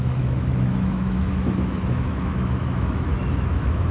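Steady road traffic noise with a low, even hum.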